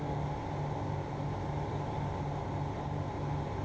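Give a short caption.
Aerodreams Land Africa ultralight's Rotax engine and propeller droning steadily in flight, heard from inside the cockpit.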